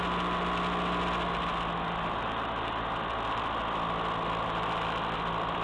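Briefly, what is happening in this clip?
Light single-engine airplane's piston engine and propeller heard inside the cabin on final approach, running steadily.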